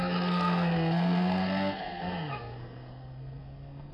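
Opel Manta's engine held at high, steady revs for a launch, then the revs drop about two seconds in and settle to a lower steady note.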